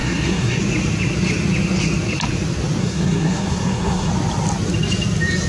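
A steady low motor hum runs throughout. Over it comes a faint, wavering high call in the first half, and a single sharp click about two and a half seconds in.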